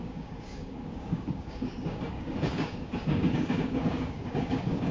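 Running sound of a JR East 209-3100 series electric train at speed, heard from inside the passenger car: a steady rumble of wheels on the rails, with a cluster of rail-joint clacks from about two and a half seconds in.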